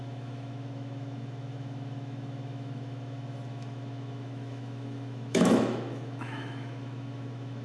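Steady low electrical hum, with one loud metallic clank and a brief ring a little past halfway, from hand work on an air compressor's pressure-gauge fitting.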